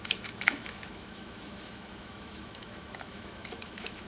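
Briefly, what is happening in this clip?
Small T6 Torx bit and precision screwdriver driving screws back into a Cold Steel Recon 1 folding knife's handle: faint, irregular clicks and ticks as the bit seats and turns in the screw heads.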